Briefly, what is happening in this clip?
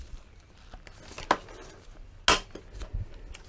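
Hand pop-rivet gun being squeezed to set a 5x19mm blind rivet into a car bumper, giving a few separate sharp clicks and clacks.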